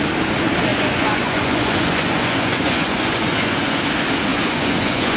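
Rain falling steadily, a continuous even hiss.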